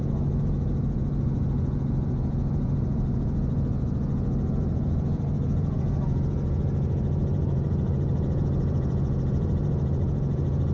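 Helicopter in flight: a steady low drone of the engine and rotor, unchanging throughout.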